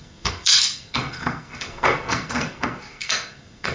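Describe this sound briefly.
Light clicks and taps of a plastic remote-control housing and its battery pack being handled on a tabletop.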